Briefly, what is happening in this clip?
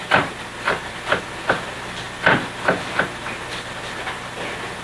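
Chef's knife mincing garlic cloves on a cutting board.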